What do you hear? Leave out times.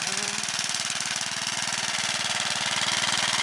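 Small vintage stationary engines running steadily.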